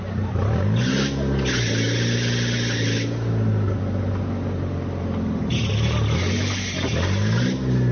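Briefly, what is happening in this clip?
A modified off-road 4x4's engine being revved hard over and over, its pitch rising and falling.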